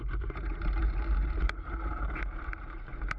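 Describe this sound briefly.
An engine running at steady revs, a droning sound over a heavy low rumble.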